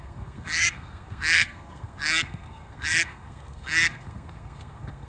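Mallard duck quacking in a steady series of about six harsh quacks, evenly spaced under a second apart, the first one faint.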